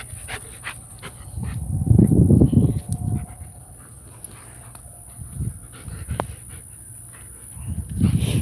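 A group of dogs, German Shepherds among them, playing rough: panting and scuffling, with two louder low rushes of sound, the loudest about one and a half to two and a half seconds in and another near the end.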